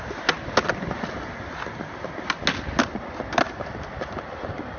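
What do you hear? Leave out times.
Skateboard wheels rolling over concrete and asphalt, broken by many sharp clacks from tail pops and the board landing.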